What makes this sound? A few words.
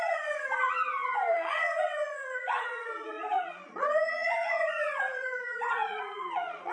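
dog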